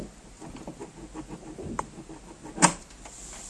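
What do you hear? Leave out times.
Sparse faint clicks and knocks of hands handling vacuum tubes at a tube tester.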